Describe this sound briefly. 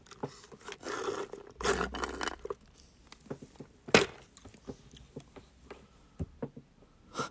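Handling noise close to the phone's microphone: scattered small clicks and rustling.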